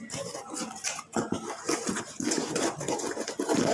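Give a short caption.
Cardboard shipping box being handled and pulled open: irregular rustling, scraping and crinkling of cardboard and packing tape.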